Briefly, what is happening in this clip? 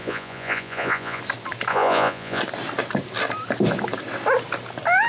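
Bull pei puppies suckling at their mother.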